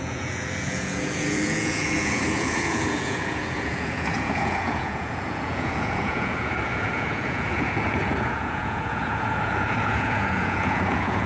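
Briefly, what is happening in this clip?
Road traffic of cars and trucks driving past across a railroad crossing.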